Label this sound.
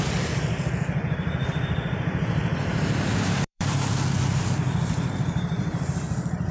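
vehicle engine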